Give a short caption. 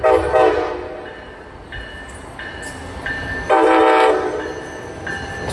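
Amtrak ACS-64 electric locomotive sounding its horn in three blasts.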